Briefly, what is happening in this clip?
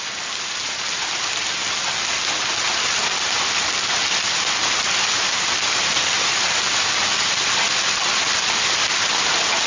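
Steady rain falling on leaves and plants, an even hiss of many drops.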